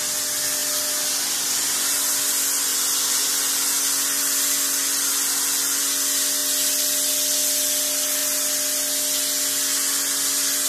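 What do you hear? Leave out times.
Pressure washer's high-pressure water jet hissing steadily as it blasts grime and algae off a brick wall.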